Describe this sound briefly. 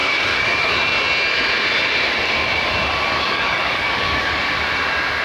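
Antonov An-124's four D-18T turbofan engines at taxi power.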